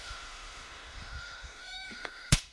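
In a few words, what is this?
rifle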